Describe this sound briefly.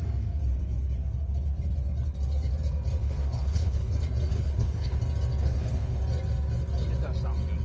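1971 Chevrolet Chevelle's 454 big-block V8 running with a steady low rumble.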